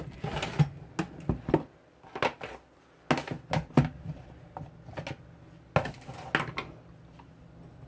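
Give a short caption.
Cookware being handled: irregular knocks, clinks and scrapes of utensils against a cooking pot.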